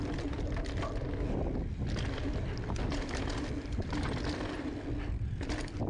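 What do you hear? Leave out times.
Mountain bike riding down a dry dirt singletrack: tyres on loose dirt and rock, with sharp clicks and rattles from the bike.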